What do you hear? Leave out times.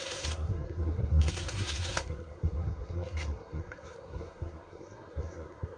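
Stick (arc) welding on steel pipe with a small inverter welder: the arc crackles and sizzles in stretches.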